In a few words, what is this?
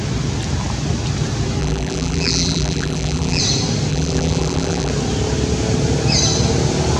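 bird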